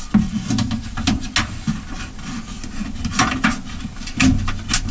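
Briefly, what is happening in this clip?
Scattered knocks and clicks of a wooden cupboard door and panel in a motorhome kitchen being pushed into place and handled.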